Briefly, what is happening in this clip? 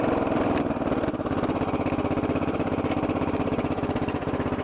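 Bolens 12 hp lawn tractor engine running steadily, heard close up from the hood, with a few sharp clicks scattered through.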